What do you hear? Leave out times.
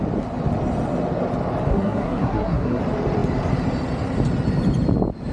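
Wind buffeting the microphone while riding a Kingsong 18L electric unicycle.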